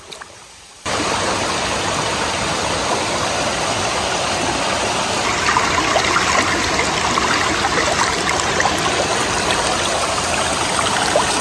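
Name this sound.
stream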